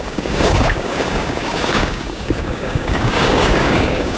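Wind buffeting the microphone in uneven gusts, with rustling of gloves and jacket.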